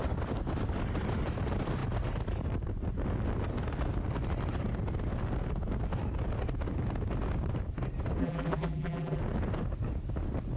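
Water taxi speedboat running at speed, heard from inside its cabin: a steady engine drone under loud rushing wind.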